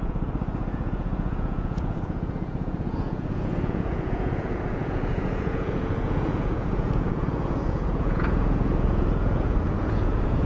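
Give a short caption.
Honda Biz small single-cylinder four-stroke motorcycle running steadily while riding in traffic, under a constant rumble of wind on the camera microphone.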